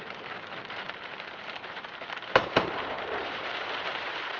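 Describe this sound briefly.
Aerial fireworks shells bursting in a display.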